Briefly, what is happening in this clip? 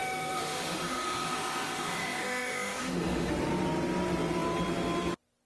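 Benchtop thicknessing machine running with a steady, many-toned motor whine while a Sitka spruce guitar top is fed through.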